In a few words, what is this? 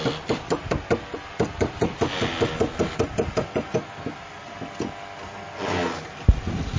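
knocking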